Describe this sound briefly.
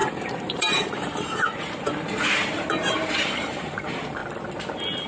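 Handling sounds as raw fish fat and swim bladders are picked apart by hand over a bamboo basket.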